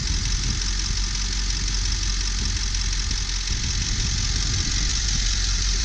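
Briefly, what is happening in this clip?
Ford 7.3-litre Powerstroke turbo diesel V8 idling steadily.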